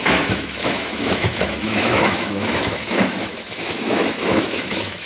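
Plastic bags of meat rustling and crinkling as they are pushed and packed into a freezer drawer, with a continuous run of small crackles.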